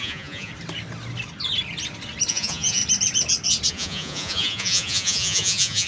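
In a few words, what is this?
birds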